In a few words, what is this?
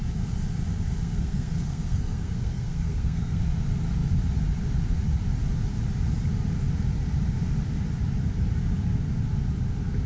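ambient rumble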